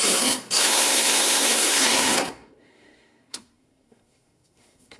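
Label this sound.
cordless ratchet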